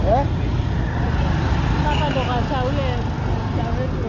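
Busy street traffic: a steady rumble of motorcycles, cars and lorries passing on the road, with passers-by talking over it.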